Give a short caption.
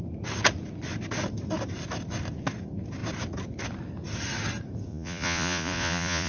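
Lumps of charcoal clicking and scraping against the steel sides of a mangal as they are handled and spread by a gloved hand: scattered sharp clicks with rustling scrapes.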